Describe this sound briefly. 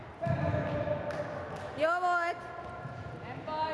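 A handball bouncing on a wooden sports-hall floor during play, with players' and spectators' voices calling out throughout, echoing in the large hall.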